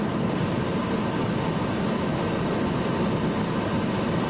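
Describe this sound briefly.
Steady rushing air from the cockpit window defogger on a Boeing 757-200ER flight deck, at an even level.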